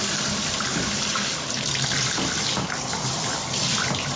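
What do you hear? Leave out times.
Water spraying steadily from a handheld shower head onto a wet Samoyed's thick coat in a bathtub.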